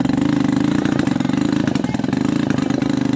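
Motorcycle engine of a Philippine tricycle (motorcycle with sidecar) running steadily with a rapid buzzing firing beat as the tricycle drives off.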